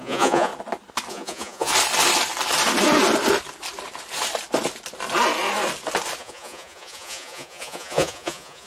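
Zipper of a hard EVA carrying case being pulled open in several rasping pulls, the longest lasting about two seconds, with some crinkling of plastic wrap.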